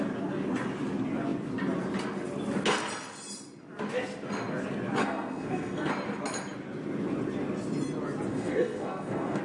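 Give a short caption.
Forged metal pieces clinking and clanking as they are picked up and handled on a table.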